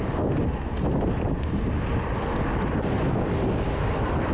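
Wind buffeting the microphone of a moving mountain bike rider's camera: a loud, steady, dense low noise with no break.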